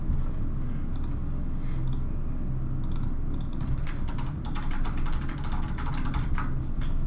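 Typing on a computer keyboard: irregular runs of quick keystrokes and clicks, over a low steady hum.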